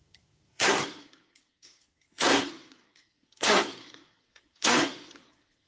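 AR-15 rifle fired semi-automatically: five single shots, roughly one every second and a quarter, each a sharp report that dies away quickly.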